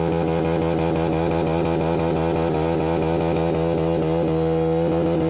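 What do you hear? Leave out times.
KTM RC single-cylinder motorcycle engine held at high, steady revs during a stationary burnout, its rear tyre spinning in loose dirt.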